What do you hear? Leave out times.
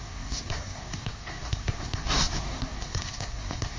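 Handwriting on a touchscreen: faint, irregular clicks and taps of a stylus tip striking and lifting off the glass as letters are written.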